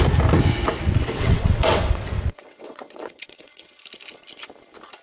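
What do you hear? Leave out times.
The hard plastic cabinet of a Sony CFS-1110S cassette boombox is being handled and turned over, knocking and clicking.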